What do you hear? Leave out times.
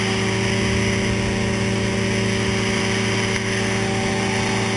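Ultralight trike's engine and propeller running steadily in cruise flight, heard from on board, holding one even pitch with no revving up or down.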